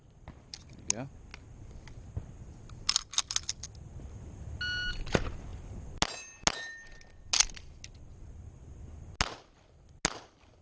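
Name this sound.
pistol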